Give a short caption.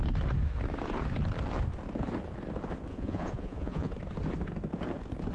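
Wind buffeting the microphone with a low, uneven rumble, over soft crunching footsteps in fresh snow.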